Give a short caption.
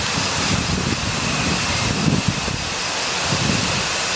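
Outdoor ambience.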